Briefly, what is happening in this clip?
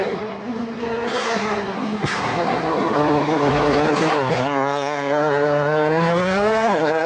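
Škoda Fabia R5 rally car's turbocharged 1.6-litre four-cylinder engine revving hard at full throttle, its pitch climbing and dropping again with each upshift as the car accelerates past.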